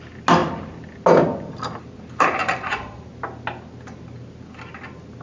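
Two sharp strikes of a soft-headed hammer on a spanner wrench, breaking loose the lock nut on a gear pump's shaft, each with a short metallic ring. A lighter clink follows, then a few small metal clicks as the lock nut and lock washer come off the shaft.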